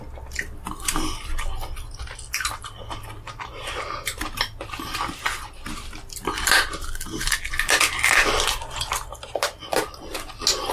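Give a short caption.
Close-up chewing and biting on a bone-in piece of chicken, with irregular wet mouth sounds and crunches.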